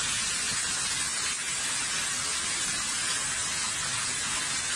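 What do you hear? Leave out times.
Heavy hail and rain pelting down in a violent storm, a dense, steady rushing hiss.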